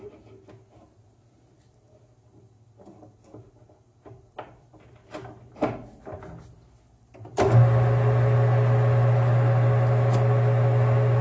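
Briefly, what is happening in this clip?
Metal lathe stopped, with a few clicks and knocks from handling the machine.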